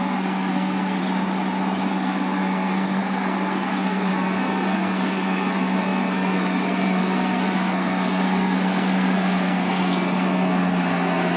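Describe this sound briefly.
Drone propellers humming at a steady pitch.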